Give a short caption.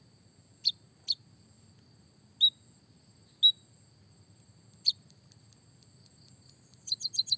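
White-headed munia calling.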